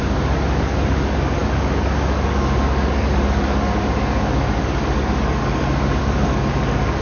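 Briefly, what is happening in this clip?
Steady machine hum of an SNK Nissin BP130 CNC horizontal boring mill as its rotary pallet table turns.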